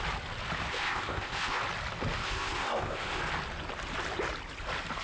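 Water rushing and splashing along a kayak's hull, swelling and easing, as a hooked bluefin tuna tows the kayak through the sea.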